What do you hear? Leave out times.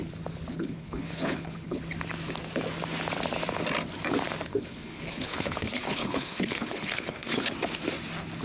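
Gear being handled in a fishing kayak: scattered small knocks and clicks.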